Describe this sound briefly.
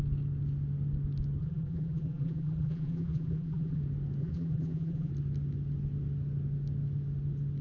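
Steady low hum of a motor running, with a few faint light ticks.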